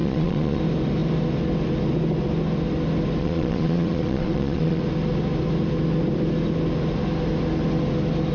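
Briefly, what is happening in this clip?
Robinson R44 helicopter's piston engine and rotors running steadily: a constant loud drone with several steady tones.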